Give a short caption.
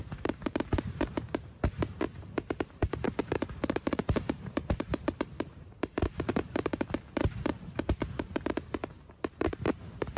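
A fireworks finale barrage.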